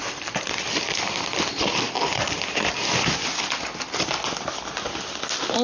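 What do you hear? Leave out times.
Cardboard box inserts and crumpled packing wrap being handled and pulled out of a shipping box. There are a few scattered crackles, a brief lull.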